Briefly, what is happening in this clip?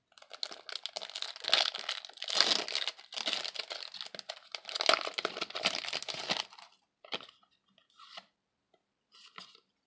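Foil Yu-Gi-Oh booster pack wrapper crinkling and tearing as it is handled and opened by hand.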